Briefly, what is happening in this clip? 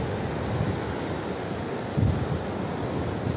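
Sea surf washing steadily onto a sandy beach, with wind buffeting the microphone in low thumps.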